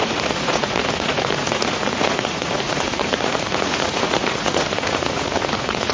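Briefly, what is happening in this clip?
Heavy rain falling on a city street: a steady, dense patter of drops that goes on without a break.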